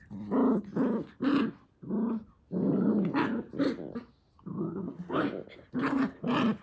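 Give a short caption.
Australian Cattle Dog puppies growling in play as they wrestle and mouth at each other.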